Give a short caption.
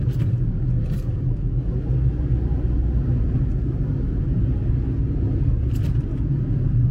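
Low, steady rumble of a car's engine and road noise heard from inside the cabin in slow traffic.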